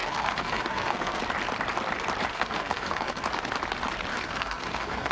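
Audience applauding: a steady round of clapping.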